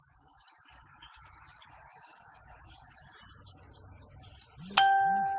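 Chicken cutlets sizzling steadily in frying oil, with a soft rubbing as a cutlet is pressed into its flour coating. About four and a half seconds in, a utensil strikes a dish with a sharp clink that rings on for about a second.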